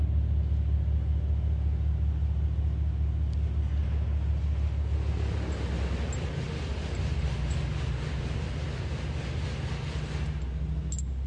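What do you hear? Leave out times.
An engine idling steadily with a low, even hum.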